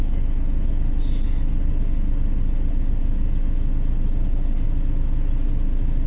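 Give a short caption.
Inside a LiAZ-4292.60 city bus on the move: steady low rumble of its diesel engine and running gear, with a few light clicks and rattles.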